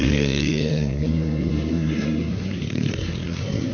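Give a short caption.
Motocross bikes of the 250/450cc classes accelerating out of a dirt corner one after another, each engine revving up in steps through the gears and dropping back as it shifts, several passes in a row.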